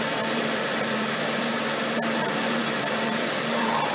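Steady whirring hum of an old Fanuc 0M-controlled three-axis CNC milling machine as its axes return to the home (reference) position.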